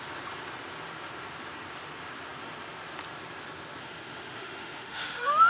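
Steady low hum of a car idling at a stop, heard from inside the cabin. Near the end a man's voice rises into a laugh.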